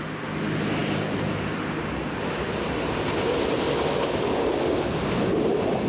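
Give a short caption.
Railjet passenger train rolling past on electrified track.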